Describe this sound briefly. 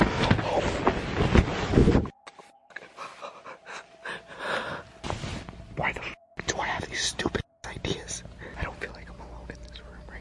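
A man whispering, heard close, broken by a few sudden drops to silence, with a faint steady hum underneath.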